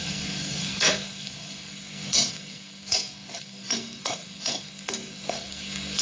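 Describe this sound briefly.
Slotted metal spatula scraping and clinking against a kadai while stirring prawns frying in oil, over a steady sizzle.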